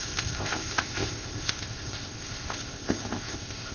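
Diced onion, sweet corn and carrot sizzling in hot oil in a nonstick frying pan while being stirred with a spatula: a steady sizzle with a few sharp clicks and scrapes of the spatula against the pan.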